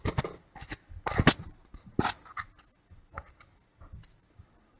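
Handling noise from a handheld camera: a scatter of small clicks and rustles, with two louder sharp knocks about a second and a half and two seconds in, then a few faint ticks.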